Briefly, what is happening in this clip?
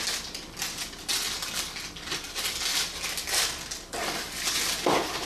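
Clear plastic packaging bag crinkling and rustling as it is handled and an accessory is unwrapped by hand.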